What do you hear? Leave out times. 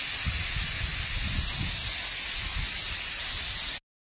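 Waterfall splashing down a rock face into a shallow pool: a steady hiss of falling water.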